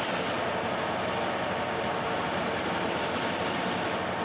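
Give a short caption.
Heritage EMD-engined diesel-electric locomotives, S-class S303 leading, working hard as they crawl up a steep grade with a loaded grain train: a steady, heavy engine drone that hardly changes.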